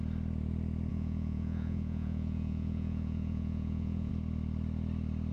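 Kawasaki ZX-6R motorcycle's inline-four engine idling steadily, close to the microphone.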